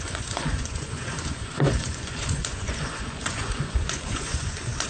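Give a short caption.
Diced meat and peppers sizzling in a granite-coated frying pan while a wooden spatula stirs them, with scattered sharp clicks and knocks of the spatula against the pan.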